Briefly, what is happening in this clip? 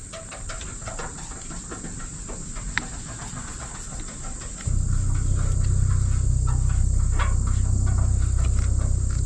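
Insects singing outdoors.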